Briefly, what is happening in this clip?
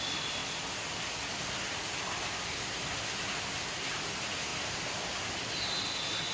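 Steady rushing noise, like rain or running water.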